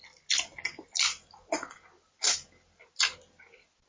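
Close-miked mouth sounds of eating oven-baked pork rib meat: about five short chewing clicks and lip smacks, roughly one a second, with quiet between them.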